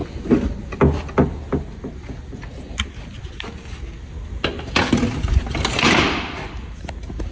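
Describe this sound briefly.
Scattered light clicks and knocks of handling.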